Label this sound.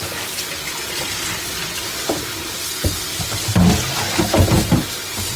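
water tap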